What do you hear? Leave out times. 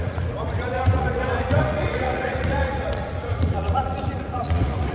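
A basketball dribbled and bouncing on a wooden court in a large, mostly empty arena, with short high sneaker squeaks.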